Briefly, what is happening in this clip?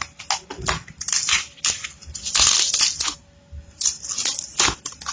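Plastic wrapping being torn and crinkled in irregular bursts.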